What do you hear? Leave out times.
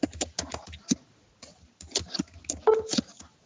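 Typing on a computer keyboard.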